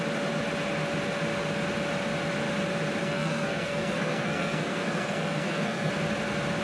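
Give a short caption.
Vacuum cleaner running steadily: a constant rush of air with a single steady motor whine.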